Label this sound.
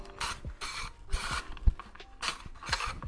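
mandoline slicer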